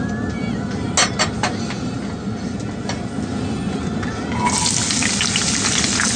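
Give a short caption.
Sliced garlic frying in oil in a frying pan, stirred with a spoon.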